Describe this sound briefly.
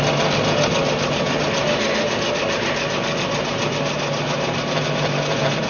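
Long-arm quilting machine running steadily with a low hum, slowly fading out.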